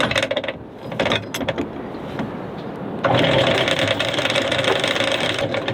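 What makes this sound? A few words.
anchor windlass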